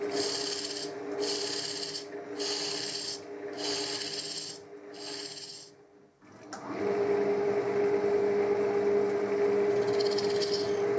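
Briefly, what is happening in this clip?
Wood lathe running with a steady hum while a hand-held turning tool scrapes and cuts into the face of a spinning wooden blank, a rasping hiss.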